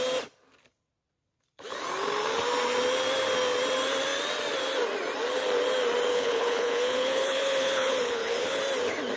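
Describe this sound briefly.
Battery chainsaw's electric motor whining as it saws into the base of a small dead tree to fell it, its pitch wavering and dipping as the chain loads in the wood.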